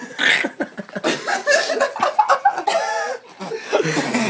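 People laughing and chuckling.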